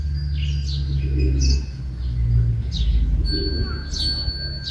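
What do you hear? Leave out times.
Small birds chirping repeatedly and faintly over a thin, steady high whine.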